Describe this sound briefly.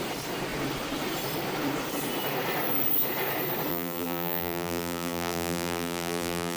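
An EF210 electric locomotive and a long train of container wagons passing close by: a loud, steady rumble of wheels on rail with repeated clatter over the joints and a faint high wheel squeal.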